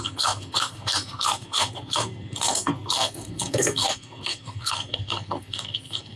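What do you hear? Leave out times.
Close-miked chewing and wet mouth sounds of someone eating spicy beef and beef tripe curry.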